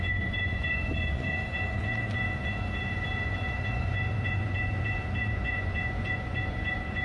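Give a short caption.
Metra commuter train standing at the platform with its power running: a steady low rumble under a steady high-pitched whine.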